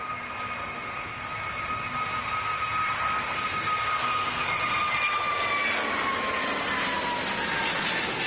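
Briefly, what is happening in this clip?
Airbus A320-family airliner's two turbofan engines at take-off thrust as the jet rolls, lifts off and climbs past.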